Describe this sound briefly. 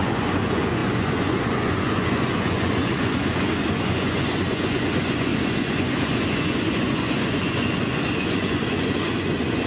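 Long freight train of autorack and double-stack container cars rolling past close by: a loud, steady noise of steel wheels running on the rails.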